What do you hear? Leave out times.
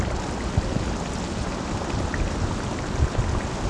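Wind rumbling on the microphone over a steady outdoor hiss, with a few faint clinks of a metal serving spoon as chicken stew is lifted from a cast-iron pot onto a glass plate.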